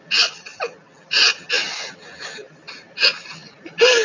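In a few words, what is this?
laughter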